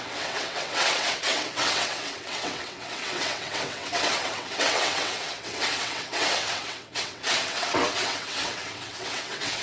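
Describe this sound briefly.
A sheet of baking paper rustling and crinkling as it is folded and pressed into a loaf tin. Irregular sharp crackles run throughout, with a few knocks.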